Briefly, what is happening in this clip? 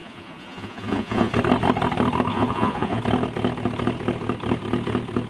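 Volkswagen 1.9 TDI four-cylinder turbodiesel starting from cold in extreme cold.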